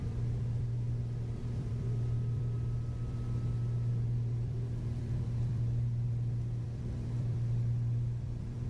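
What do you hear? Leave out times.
Cape Air Cessna 402's twin piston engines droning steadily at approach power, heard from inside the cockpit, the level swelling and easing gently.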